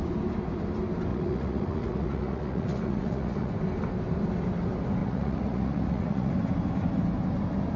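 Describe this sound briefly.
Steady low rumble of a Boeing 777-300ER airliner, engines and airflow heard from the passenger cabin, unchanging throughout.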